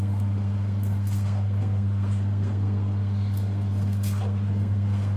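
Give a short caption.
A knife cutting raw potato on a plastic chopping board: scattered irregular taps and clicks over a steady low hum.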